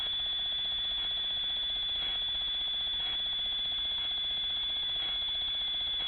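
Steady high-pitched whine with a faint tick about once a second over a low hum, the trail camera's own recording noise; the cat makes no sound.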